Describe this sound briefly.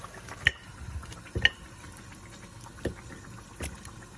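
Marinated goat meat sizzling in the hot pot of an electric multicooker, with metal tongs clicking and knocking against the pot and the meat now and then.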